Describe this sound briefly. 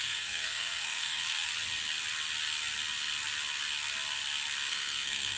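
KT DHF412 rear hub's freehub pawls buzzing as the freely spinning rear wheel coasts, a loud, continuous ratcheting whose pitch slowly falls as the wheel loses speed.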